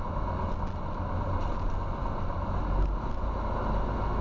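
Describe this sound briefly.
Scania CityWide Euro 6 city bus with a ZF automatic gearbox, heard from inside the passenger cabin while driving: a loud, steady low rumble of engine, drivetrain and road noise.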